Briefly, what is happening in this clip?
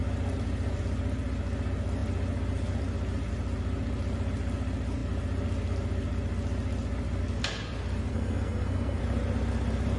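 Twin Suzuki 350 V6 outboard motors idling steadily on flushing water.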